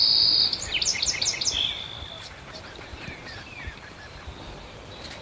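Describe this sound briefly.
Birds calling.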